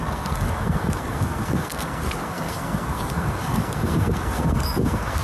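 Outdoor ambience: an irregular low rumble, typical of wind on the microphone, with a few faint clicks.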